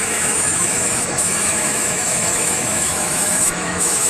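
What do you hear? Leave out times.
Gravity-feed compressed-air spray gun hissing steadily as it sprays a coat of finish onto a wooden panel.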